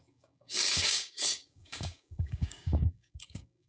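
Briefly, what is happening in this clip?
A man's short breaths and small mouth sounds, scattered and brief, with faint clicks.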